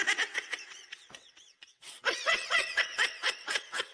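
A person laughing in quick, high-pitched giggling bursts, in two bouts with a brief pause about two seconds in.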